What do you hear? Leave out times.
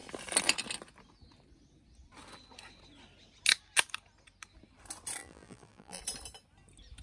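Ice cubes and cans clinking and rattling as a hand digs through a cooler full of ice.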